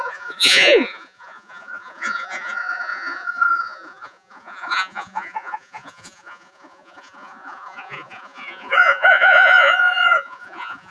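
Flock of Kuroiller chickens clucking and calling, with a rooster crowing. A quieter drawn-out call comes about two and a half seconds in, and a loud wavering crow lasting about a second and a half comes near the end.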